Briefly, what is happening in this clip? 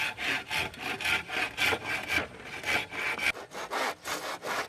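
Hand saw cutting through wood in quick, even back-and-forth strokes.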